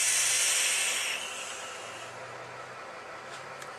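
Airy hiss of a hit taken on a dual-18650 parallel mechanical box mod firing a 0.12-ohm coil in a rebuildable atomizer, loudest for the first second and a half, then fading away over the next second.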